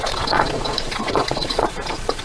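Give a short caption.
Automotive wiring harness being handled on a wooden workbench: wires rustling and plastic connectors clicking.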